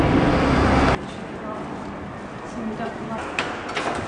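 Night street traffic noise for about a second, cutting off suddenly to a quiet indoor hush. Near the end there are two short clicks from a door handle and latch as the apartment door is opened.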